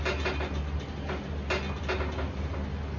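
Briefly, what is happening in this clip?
A brush spreading oil over a cast iron tawa: light, irregular scrapes and taps against the pan, over a steady low hum.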